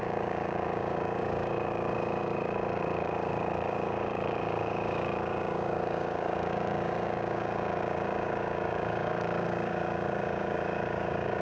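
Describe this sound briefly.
A wooden fishing boat's engine running steadily under way: a loud, even, unbroken drone.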